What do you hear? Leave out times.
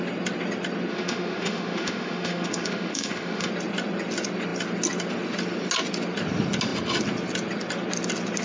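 Small metallic clicks and taps from handling a brass clock movement as a thin wire spring is hooked back onto a strike lever. Scattered light clicks.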